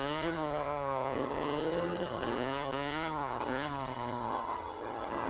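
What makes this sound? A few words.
dirt bike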